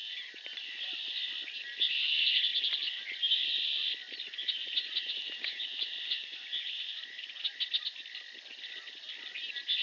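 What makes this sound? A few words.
animal chorus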